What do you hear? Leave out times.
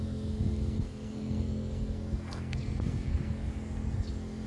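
Small motor-driven water sprayer running with a steady hum while spraying a fine mist of water.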